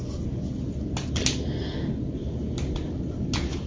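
A quiet room with a few faint, short clicks and rustles, loudest a little under one and a half seconds in, as hands handle a seed-coated cardboard tube and its string.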